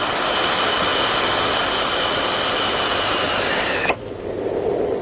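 A person vaping: a few short puffs, then a long steady hiss of breath and vapor that cuts off sharply about four seconds in, followed by a softer, lower breathy rush.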